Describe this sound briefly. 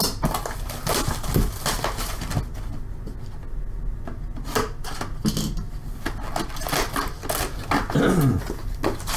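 Cellophane-wrapped cardboard box of 2018-19 Upper Deck SP Authentic hockey cards being handled and unwrapped: scattered clicks and knocks.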